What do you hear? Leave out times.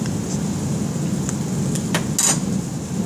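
Steady low room hum with a few sharp clicks close together.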